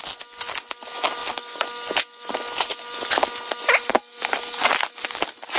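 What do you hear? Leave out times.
Blade slicing through packing tape on a cardboard shipping box: a rapid series of short scraping and tearing strokes, several with a quick rising zip.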